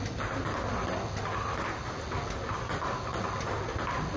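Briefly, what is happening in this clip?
Table tennis balls clicking off the table and the paddle in quick, uneven succession as a player hits a stream of fed topspin balls with forehand flicks and drives.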